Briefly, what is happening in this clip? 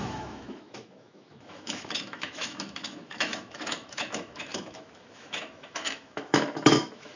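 Fiat X1/9's four-cylinder engine running and revving.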